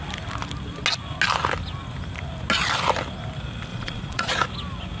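Metal spatula scraping and knocking against a metal wok as it stirs chunks of banana in thick sugar syrup: about five separate strokes, the sharpest one about a second in.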